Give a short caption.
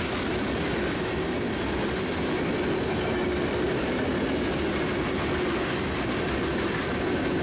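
Union Pacific grain train passing, its freight cars rolling by steadily with a constant rumble and frequent clicks of the wheels over the rail.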